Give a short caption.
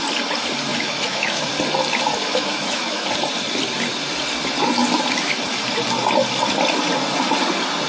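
Bathroom sink tap running steadily, the water splashing over a hand and into the basin as oily make-up remover and dissolved foundation are rinsed off.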